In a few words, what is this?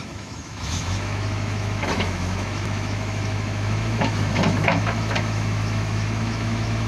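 backhoe engine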